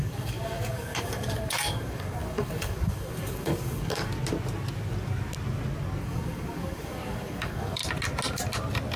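Scattered light clicks and taps over a steady low hum, with a quick run of about eight clicks near the end.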